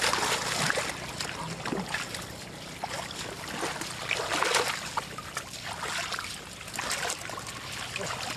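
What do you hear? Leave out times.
Irregular splashing and sloshing in shallow floodwater, with sharp splashes coming in clusters over a steady watery wash.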